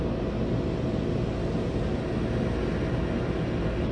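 Steady background hiss with a faint constant hum, unchanging throughout and with no distinct sounds in it.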